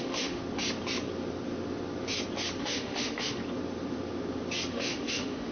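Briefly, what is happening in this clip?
Fine-mist pump spray bottle spraying onto hair: about a dozen short hissing spritzes in quick groups of three to five.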